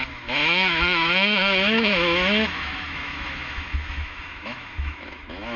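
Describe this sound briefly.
Husqvarna CR125/144 two-stroke motocross bike under hard throttle on a dirt track.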